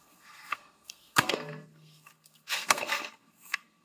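A ball of donut dough slammed down onto a steel plate to knead it: three sharp slaps about a second and a half apart.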